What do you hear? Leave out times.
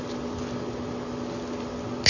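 Wire cutters snipping off the tail of a plastic zip tie.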